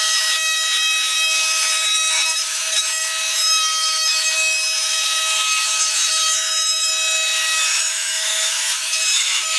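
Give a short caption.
Table-mounted router running with a steady whine while pine is fed past a bearing-guided profile bit, the cutting adding a rough, uneven noise.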